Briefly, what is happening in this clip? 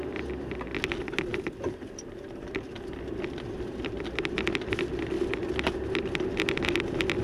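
Vehicle driving along an unpaved forest road: steady engine and tyre noise, with many small clicks and crackles of stones under the tyres.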